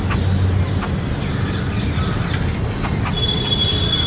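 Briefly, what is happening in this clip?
A flock of babblers calling with many short, scattered notes while feeding, over a steady low hum.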